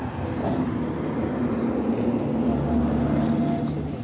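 A motor vehicle's engine running past with a steady rumble and low hum, loudest around the middle and fading near the end.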